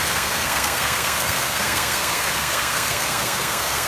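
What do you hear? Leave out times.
Steady thunderstorm rain falling, an even hiss with a few sharp ticks scattered through it.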